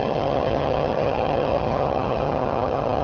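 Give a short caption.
Boeing 777F freighter's GE90 jet engines running at taxi power as it taxis past, a steady whine and rumble.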